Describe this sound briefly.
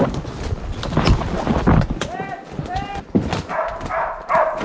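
Hooves of a ridden mule stepping through deadfall and brush in timber, with repeated sharp knocks and cracks among the footfalls.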